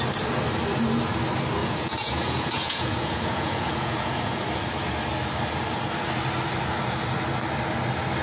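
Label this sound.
spatula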